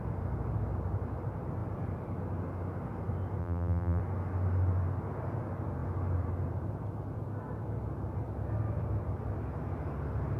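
Steady low rumbling background noise, slightly louder about four seconds in.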